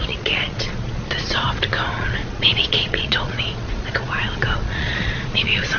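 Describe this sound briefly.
A woman whispering steadily, over a low steady hum.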